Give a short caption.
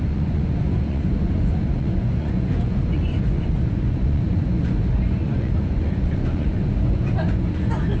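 Steady low roar inside the cabin of a jet airliner on final approach: engines and airflow heard from a window seat over the wing. Faint passenger voices come through now and then.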